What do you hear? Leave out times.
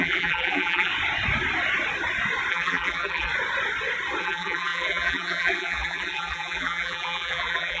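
Steady rushing hiss of Burney Falls, a tall waterfall pouring into its plunge pool, with irregular low rumbles underneath.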